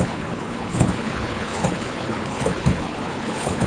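Scissors snipping through blouse fabric: several short cuts, less than a second apart, over a steady background hiss.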